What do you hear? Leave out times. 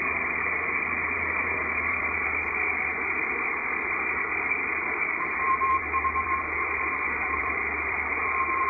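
Shortwave receiver hiss and band static from a Malachite DSP SDR tuned to 14099 kHz upper sideband on the 20-metre band.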